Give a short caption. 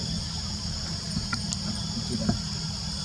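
Steady high-pitched insect chorus, a continuous shrill drone from crickets or cicadas in the forest canopy, over a low steady rumble, with a few faint ticks.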